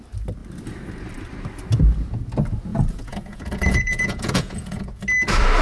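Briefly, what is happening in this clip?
Keys and small handling clicks, and a repeating dashboard chime.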